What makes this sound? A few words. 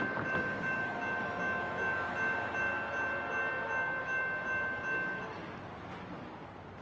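train horn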